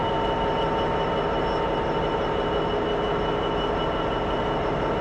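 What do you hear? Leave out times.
Class 66 diesel-electric locomotive's two-stroke EMD V12 engine idling at a standstill: a steady drone with several held tones.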